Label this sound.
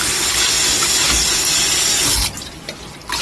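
sink water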